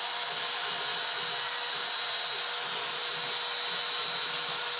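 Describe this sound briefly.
Router spindle of a CNC routing table running at speed with a steady whine, its bit milling a wavy groove into a wooden panel.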